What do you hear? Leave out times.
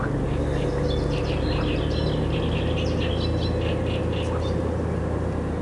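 A steady low engine-like drone.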